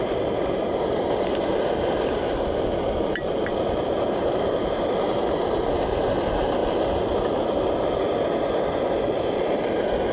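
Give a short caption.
Small gas canister backpacking stove burning under a pan of morel mushrooms frying in butter: a steady rushing hiss.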